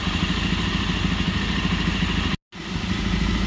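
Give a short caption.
Jawa 42 Bobber's single-cylinder engine idling steadily through its dual exhausts, heard close to the exhaust outlets. The steady running is broken by three brief dropouts.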